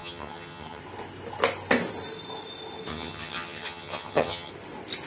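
Cardboard packaging being handled: several sharp taps and knocks of the box and its flaps, with light rustling as a fabric pouch is lifted out.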